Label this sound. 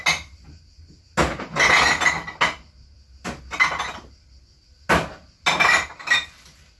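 metal objects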